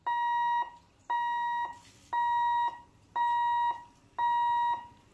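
Level-crossing barrier warning buzzer sounding in a loud, steady, high beep that repeats about once a second, the signal that the boom gates are moving.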